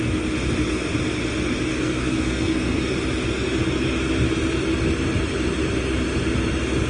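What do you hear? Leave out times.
Glassworking bench torch flame burning steadily with an even rushing noise as tubing is heated in it, and a faint steady low hum underneath.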